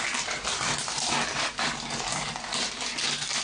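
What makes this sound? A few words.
plastic bag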